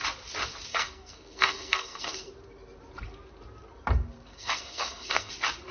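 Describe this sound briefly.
Disposable peppercorn grinder bottle being twisted back and forth.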